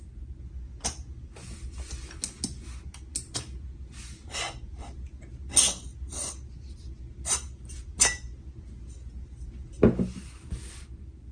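Aluminium-shelled precision screwdriver case being handled: repeated small clicks, scrapes and rubs as the magnetic bit tray is slid out of its square sleeve. About nine and a half seconds in comes a heavier knock on the tabletop, the loudest sound.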